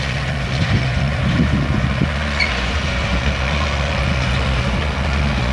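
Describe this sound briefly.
A steady low engine hum, with one part of it dropping out briefly and coming back a few times.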